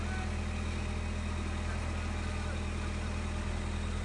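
Diesel engine of a mobile hydraulic crane running steadily at a constant speed while the crane holds and swings a suspended load.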